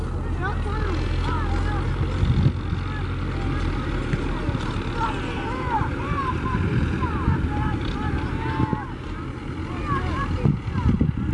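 Outdoor ambience: a steady low drone, with many short rising-and-falling chirps and some voices over it.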